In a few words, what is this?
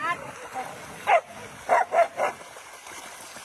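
dog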